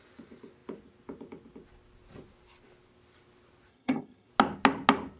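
Wooden mallet striking a bench chisel cutting into a walnut box edge, for a hinge mortise: lighter knocks and scrapes of the chisel first, then four sharp blows in quick succession near the end.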